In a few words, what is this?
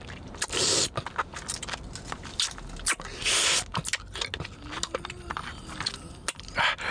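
hard candy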